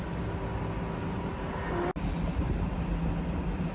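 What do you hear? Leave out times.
ER2 electric trains moving slowly through a depot yard: a steady low rumble of wheels on rail with a constant electrical hum.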